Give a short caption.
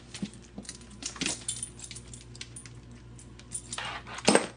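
Two Shih Tzu puppies playing rough on a tile floor: scattered clicks and scuffles.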